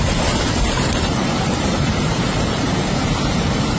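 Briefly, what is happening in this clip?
Steady rushing of a small stream flowing over rocks, with a few faint clicks.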